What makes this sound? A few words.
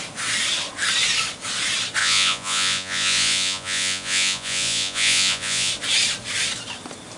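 rubbing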